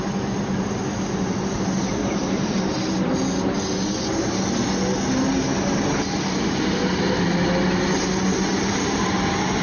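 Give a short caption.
Comeng electric suburban train running along a station platform and pulling away, its wheels rumbling on the rails under a steady hum.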